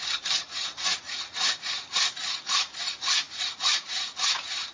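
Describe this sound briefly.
TrailBlazer 24-inch takedown buck saw cutting through a 10-inch log. A few scattered clicks come first.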